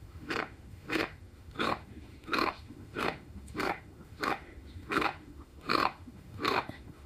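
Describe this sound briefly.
Cat chewing dry kibble.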